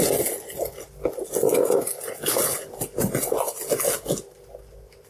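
Cardboard box and plastic-bagged CPU cooler heatsink being handled and pulled out of its packaging: irregular rustling, scraping and light knocks, falling quiet about a second before the end.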